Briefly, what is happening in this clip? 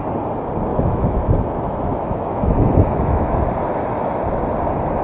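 Wind buffeting the camera microphone over the rush of river rapids, with occasional thumps.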